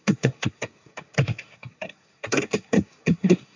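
Typing on a computer keyboard: quick keystrokes in three short runs with brief pauses between them.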